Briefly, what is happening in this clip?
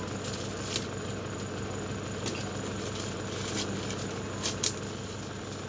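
A car engine idling steadily, heard from inside the cabin, with a scattering of short snips and crinkles as scissors cut through plastic packaging.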